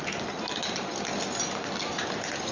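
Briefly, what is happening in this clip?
Cats eating wet food from stainless steel bowls: frequent small clinks and taps of the metal bowls as they eat.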